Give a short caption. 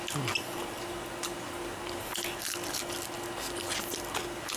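Close-miked chewing of crispy fried chicken: scattered small crunches and mouth clicks.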